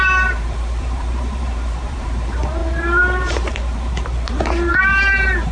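A domestic cat meowing three times, each meow short and under a second long, spaced about two to three seconds apart. A few sharp clicks fall between the second and third meows.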